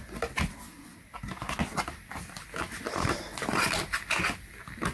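Cardboard paint-pack sleeve being slid open and handled, its tray of small plastic paint bottles shifting, giving scattered light clicks, scrapes and rustles.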